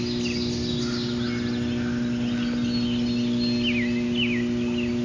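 Songbirds calling in the open: short, quick downward-sliding chirps, often in pairs, over a steady low hum.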